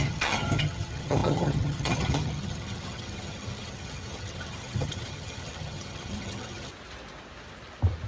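Rain falling steadily, with several sharp knocks over it, the loudest about half a second in and two close together near the end.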